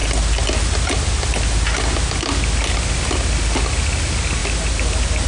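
Irregular sharp clicks and ticks, about three a second, over a low rumble of wind on the microphone. The clicks fade out about three and a half seconds in, and near the end the rumble cuts off abruptly, leaving a steady hiss.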